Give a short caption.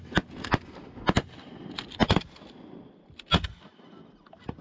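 Shotguns from two or more duck hunters firing at passing ducks: a dozen or so sharp blasts in irregular succession.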